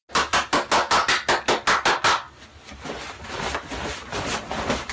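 A fast run of loud, even knocks, about six or seven a second, lasting about two seconds, followed by quieter clattering.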